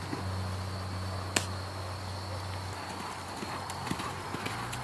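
Welsh pony's hoofbeats on sand footing, soft irregular thuds over a steady low hum, with one sharp click about one and a half seconds in.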